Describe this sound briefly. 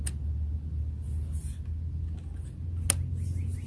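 Light metallic clicks of the aluminium magazine being fitted into a DAR Gen 3 .22 PCP air rifle's receiver.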